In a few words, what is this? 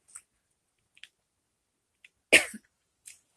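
cough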